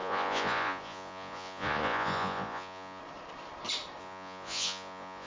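Ratchet wrench working the 10 mm hex cap on an AX5 transmission case: metal-on-metal clanks and scraping, with a louder grating burst about one and a half seconds in, then two sharp clicks.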